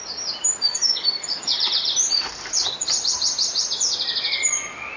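A small songbird singing: a run of high chirps and fast trills, which stops about four and a half seconds in.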